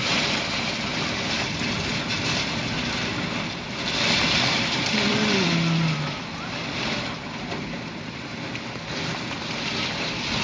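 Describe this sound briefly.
Typhoon wind and heavy rain beating on a window, a steady rushing noise that swells louder in gusts.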